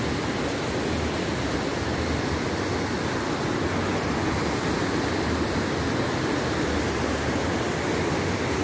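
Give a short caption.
Fast muddy floodwater rushing down a street in a flash flood: a steady, unbroken rushing noise of the torrent.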